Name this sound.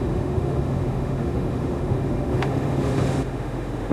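car engine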